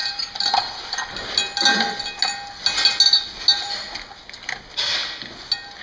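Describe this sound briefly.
A pointer-mix dog eating from a stainless steel bowl: irregular clinks and knocks as its muzzle pushes the metal bowl, which rings after each knock.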